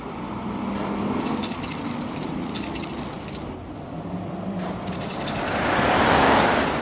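City street traffic, with one vehicle passing that swells and fades about five and a half to six and a half seconds in, over a light metallic jingling.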